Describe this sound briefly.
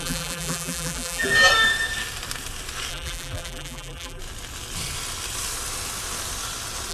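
Slices of Spam sizzling in a nonstick frying pan as they are turned over.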